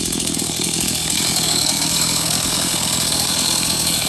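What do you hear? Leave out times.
A petrol chainsaw running steadily.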